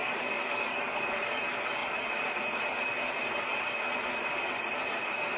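Automatic barbed-wire making machine running steadily: a dense, even mechanical noise with a steady high whine over it.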